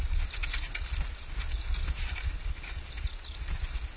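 Mountain bike rolling fast downhill on a dirt trail, with wind buffeting the microphone and the bike rattling and clicking over bumps.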